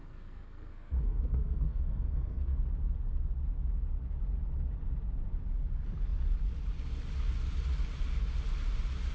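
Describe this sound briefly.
Car driving in heavy rain, heard from inside the cabin: a steady low rumble of engine and tyres with rain on the glass.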